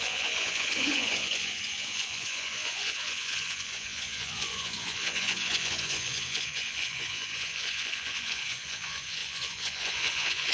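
Battery-powered Railking toy locomotives running: a steady whirr of their small motors and gears with fast fine ticking.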